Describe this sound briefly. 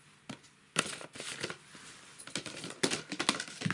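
Hard plastic boxes clattering, knocking and scraping on the floor in irregular bursts as dogs nose into them after treats and a hand moves them about.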